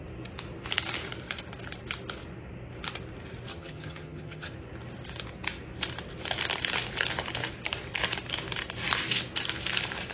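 A strip of small plastic zip-lock bags of diamond-painting drills being handled and unfolded, crinkling in irregular crackles that grow busier in the second half.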